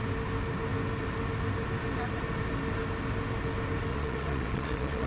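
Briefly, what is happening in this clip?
Airbus A220's Pratt & Whitney PW1500G geared turbofan engines running at taxi power, heard inside the cabin as a steady rumble with a constant mid-pitched drone over it.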